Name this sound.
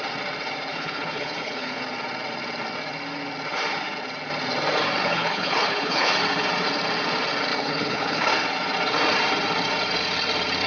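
engine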